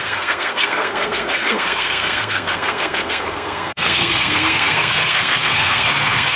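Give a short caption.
Blow dryers blowing air over a dog's coat.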